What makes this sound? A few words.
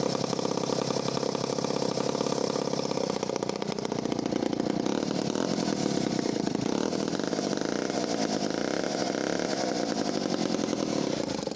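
chainsaw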